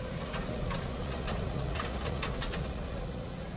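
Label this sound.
backhoe loader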